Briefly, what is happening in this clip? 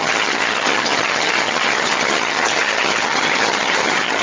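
Audience applauding.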